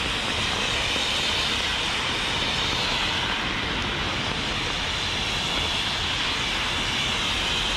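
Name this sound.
rain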